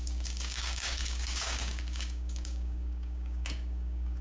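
Foil trading-card pack being torn open and crinkled: a rustling burst of about two seconds near the start, loudest twice in quick succession, then a couple of light clicks as the cards are handled. A steady low hum runs underneath.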